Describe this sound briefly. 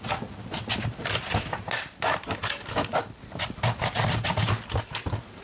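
Blue plastic pry tool scraping and clicking along the seam of a DaVinci Resolve Speed Editor's case as the top plate is levered away from the bottom shell: a dense run of irregular clicks and short scrapes.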